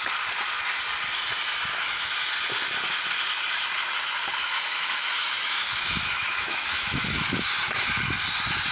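Battery-powered Tomy Plarail toy train's small motor and gearbox whirring steadily as it runs along plastic track, with one sharp click about seven and a half seconds in.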